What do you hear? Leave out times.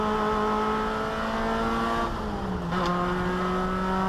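Opel Kadett E race car's four-cylinder engine running hard, heard from inside the stripped cabin.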